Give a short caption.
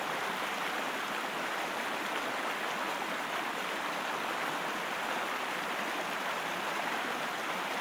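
Steady rush of a shallow, rocky river running over stones in rapids.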